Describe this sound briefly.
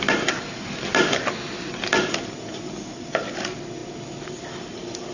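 Kitchen knife cutting pineapple into small pieces on a ceramic plate: the blade taps and clicks against the plate at irregular intervals.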